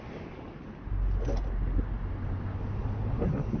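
Car driving: engine and road rumble with wind buffeting the microphone, growing louder about a second in.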